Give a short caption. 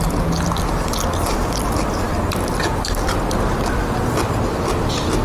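Close-miked chewing of instant fried noodles.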